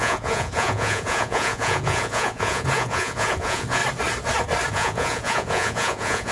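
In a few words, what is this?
hand saw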